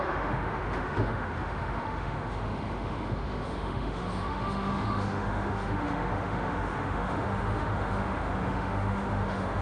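A motor vehicle's engine running steadily over a constant outdoor noise, with a low, even hum from about four seconds in until near the end.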